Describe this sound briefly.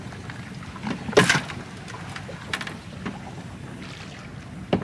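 A small wooden boat moving through a flooded rice paddy: water lapping and trickling.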